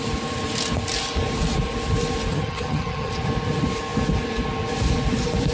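Steady machine hum with a few held pitched tones, under irregular light knocks and brief rustling as plastic is handled at the machine.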